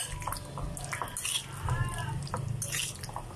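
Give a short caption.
A fork stirring chunks of raw fish through a thick egg-and-flour batter in a ceramic bowl: wet squelching with scattered clicks of the fork against the bowl.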